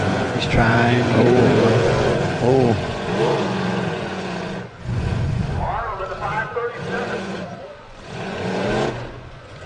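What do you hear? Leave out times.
Demolition derby car engines revving up and down hard, the pitch rising and falling again and again as the cars accelerate and back off.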